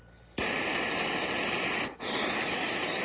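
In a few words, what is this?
gas torch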